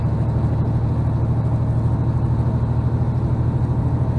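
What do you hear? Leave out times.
Semi truck's diesel engine and road noise, heard from inside the cab, running steadily at highway speed.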